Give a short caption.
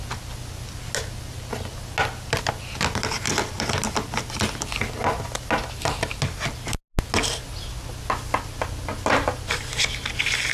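Small plastic toy pieces clicking and tapping as they are handled and set against a wooden table: irregular light clicks over a steady low hum, with the sound cutting out for a moment near the two-thirds mark.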